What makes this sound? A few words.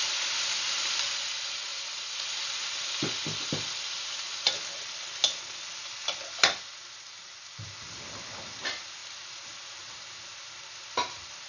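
frying pan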